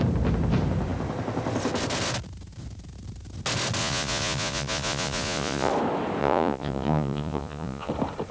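Gunfire in combat: repeated bursts of rapid automatic rifle fire, with a short lull about two and a half seconds in.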